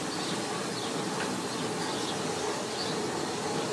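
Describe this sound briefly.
Vulcan RM 50 railcar's diesel engine idling steadily, a low even hum, with short bird chirps over it.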